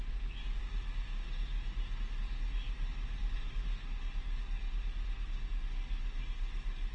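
Deutz DX 4.70 tractor's air-cooled four-cylinder diesel running steadily under way, heard from inside the cab as a deep, even rumble.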